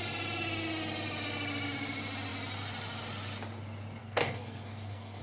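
Spin dryer of a Hotpoint Supermatic De Luxe 9414 twin tub slowing down, its whine falling steadily in pitch until it dies away a little under three and a half seconds in. A single sharp knock follows about half a second later.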